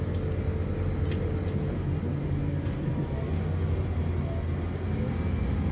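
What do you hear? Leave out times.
Low rumble of a city transit vehicle heard from inside as it rides, its drone sliding down in pitch as it slows.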